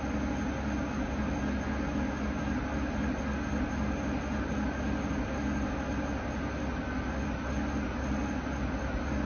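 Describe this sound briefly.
Steady running hum of a 2007 Mercedes-Benz S600's twin-turbo V12 at idle while its Active Body Control hydraulic suspension raises the car.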